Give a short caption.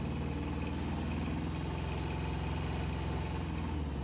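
Thermo King TK270M diesel engine running on a test stand.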